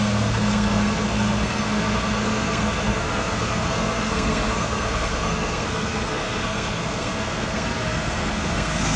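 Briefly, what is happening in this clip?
Diesel truck engine running, its pitch shifting a couple of times.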